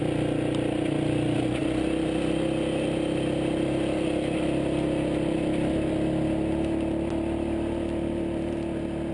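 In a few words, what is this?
motorcycle engine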